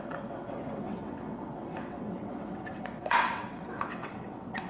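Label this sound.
plastic casing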